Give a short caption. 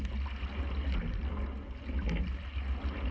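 Quad scull under way at racing pace.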